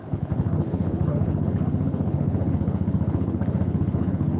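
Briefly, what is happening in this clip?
Small boat motor pushing a wooden canoe, running with a fast, even pulsing.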